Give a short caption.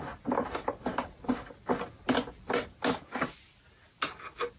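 Screws inside a Ridgid K9-204 drum being tightened by hand with a tool, snugged down rather than forced.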